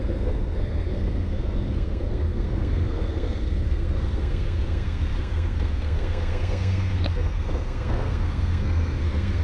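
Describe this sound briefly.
Wind buffeting a GoPro's microphone on a moving bicycle: a loud, steady rumble, with road and traffic noise underneath.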